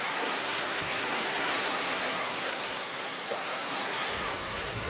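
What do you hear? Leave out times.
Steady rushing noise of sea surf and wind.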